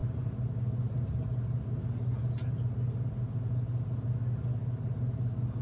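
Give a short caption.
Inside a moving V/Line diesel passenger train: a steady low rumble of the engine and the wheels running on the track, with a faint steady hum above it.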